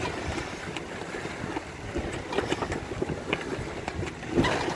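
Wind buffeting the microphone aboard a sailboat under way, with a few short rustles and knocks in the second half.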